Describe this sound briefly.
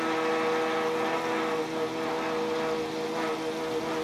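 Pagani Huayra R's naturally aspirated V12 idling steadily, holding one even pitch.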